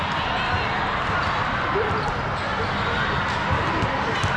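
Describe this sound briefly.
Volleyball hall din: a constant murmur of many voices with repeated sharp smacks and thuds of volleyballs being hit and landing.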